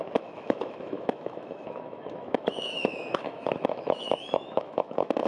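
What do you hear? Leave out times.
Many fireworks and firecrackers going off at once: a dense, irregular run of bangs and crackles.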